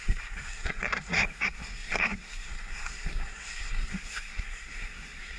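Footsteps swishing through tall grass while walking, with wind rumbling on the microphone; a louder run of rustling strokes comes about a second in and lasts just over a second.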